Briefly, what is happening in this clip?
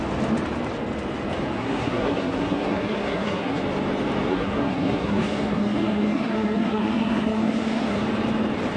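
Inside the cab of a 2005 Country Coach Inspire motorhome accelerating up an interstate on-ramp.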